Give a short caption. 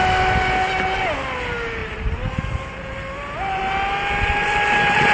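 Radio-controlled racing boat's motor running flat out with a high whine.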